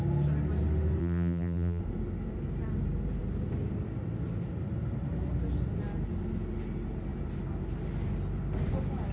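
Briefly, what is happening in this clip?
City bus heard from inside the passenger cabin while driving.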